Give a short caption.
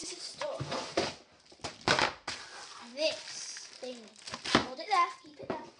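Clear plastic bags crinkling and rustling as they are handled and unpacked, in many short sharp crackles, with a few short bits of a child's voice in between.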